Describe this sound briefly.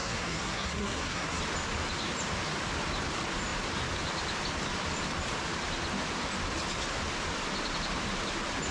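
Steady outdoor background noise with a few faint, brief songbird chirps scattered through it.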